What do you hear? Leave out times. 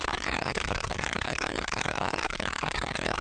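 Freefall wind rushing over a body-worn camera's microphone: a loud, steady, unbroken noise.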